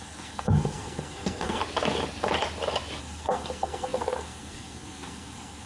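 A sauce bottle being opened by hand: a sharp knock about a second in, then a run of small clicks and a brief ratcheting creak as the plastic cap is twisted off.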